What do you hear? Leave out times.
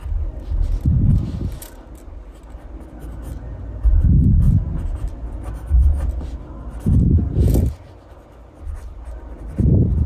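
Graphite pencil sketching on paper: light scratching strokes.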